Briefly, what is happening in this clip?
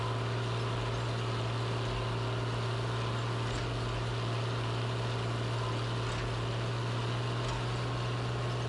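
Farm tractor's diesel engine running steadily under load as it pulls across the field, a deep continuous drone.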